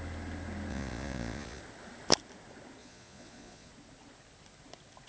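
Small boat's outboard motor running steadily, then shut off or throttled right down a little under two seconds in. About half a second later comes a single sharp knock.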